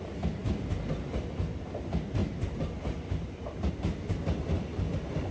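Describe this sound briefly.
Transfer train with a towed NS ICNG electric unit and a freight wagon passing close by.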